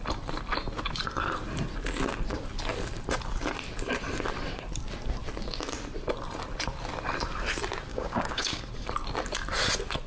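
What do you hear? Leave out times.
A person biting and chewing crispy fried food close to a clip-on microphone: continual crunching and wet mouth sounds.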